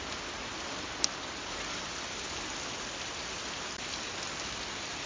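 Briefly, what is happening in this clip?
Steady rushing hiss, like running water or rain.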